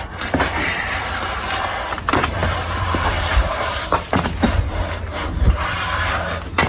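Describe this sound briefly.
Stanley Sweetheart hand plane cutting a chamfer along the edge of a solid ash tabletop.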